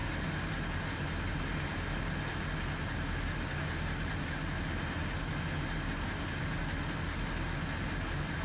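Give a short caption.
Fire truck's engine running steadily at a constant speed, a low drone with a faint steady whine above it.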